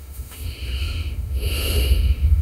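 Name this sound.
breathing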